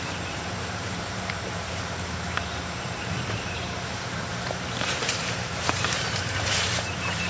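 Hands and a potato fork working loose garden soil: faint scraping and crumbling of dirt with a few small clicks, getting busier about five seconds in as the fork lifts a clump of soil. A steady high insect buzz runs behind it.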